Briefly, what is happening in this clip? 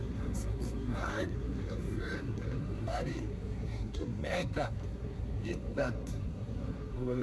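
Car cabin noise while driving: steady low road and engine rumble.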